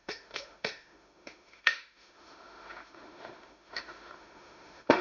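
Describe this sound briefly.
A small metal folding shovel being handled and put away: a scattered series of clicks and clinks of its blade and hinge, and knocks of gear being moved in the bag.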